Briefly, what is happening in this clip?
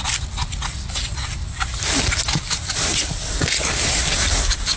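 Small knife cutting and scraping soil off the stem bases of freshly picked porcini mushrooms.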